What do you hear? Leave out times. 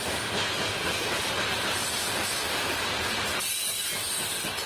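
Loaded coal train's cars rolling past at close range, steel wheels clacking over the rail joints under a steady rumble.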